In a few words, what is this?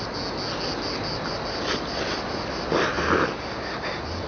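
insects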